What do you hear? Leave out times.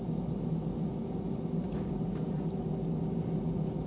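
Airbus A320 cabin during taxi.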